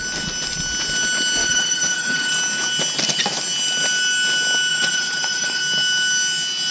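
Footsteps and loaded touring bicycles crunching and rattling over loose railway ballast, with many short crackles. Under it runs a steady, high-pitched whistling tone.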